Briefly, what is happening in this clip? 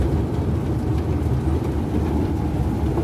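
Malkit self-propelled combine harvester running steadily under load while cutting and threshing maize: loud, constant machine noise with occasional faint clicks.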